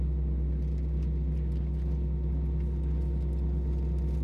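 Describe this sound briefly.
Cabin noise of an Airbus A320-232 taxiing at low power: a steady hum from the IAE V2500 engines and cabin air.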